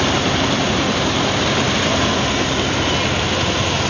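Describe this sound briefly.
Paddy thresher running steadily while rice straw is fed in: a loud, even rush from the threshing drum and fan over the low, regular beat of the tractor engine beside it.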